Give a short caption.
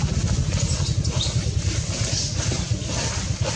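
Rustling and crackling of leafy branches over a low rumble that fades.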